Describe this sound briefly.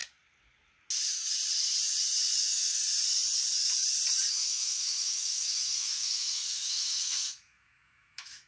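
Electric drive motors and plastic gears of a VEX robot car whirring as it drives on carpet.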